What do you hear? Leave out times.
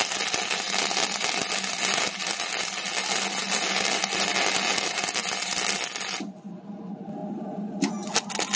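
Arc welding.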